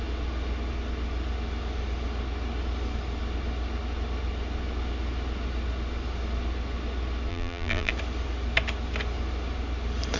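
Steady low electrical hum from the recording setup, with a few quick computer keyboard clicks about eight seconds in and again near the end.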